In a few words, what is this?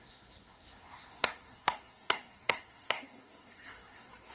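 knocking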